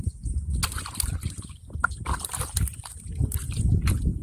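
Muddy water sloshing and splashing as a steel bowl is dipped into a small mud pit and scooped out, in irregular splashes.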